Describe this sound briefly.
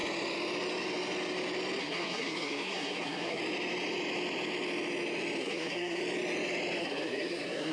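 Radio-controlled 6x6 scale truck with a Scania-style cab running steadily as it crawls through mud and gravel. Its drive gives a continuous mechanical whine whose pitch rises and falls slightly with the throttle.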